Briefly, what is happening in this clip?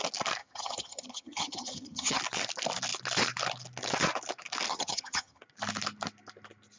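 Foil wrapper of a trading-card pack crinkling and tearing as it is ripped open by hand.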